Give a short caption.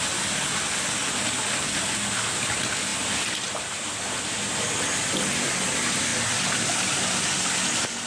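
Steady rush of running water in a zoo otter pool.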